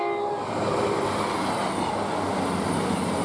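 CrossCountry Voyager diesel multiple unit sounding its horn for about a second, then rushing past at speed with loud, rising wheel and rail noise.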